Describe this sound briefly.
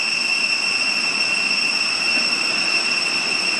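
Steady high-pitched insect drone over a hiss, unchanging throughout.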